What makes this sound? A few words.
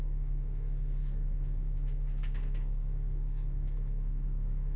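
engine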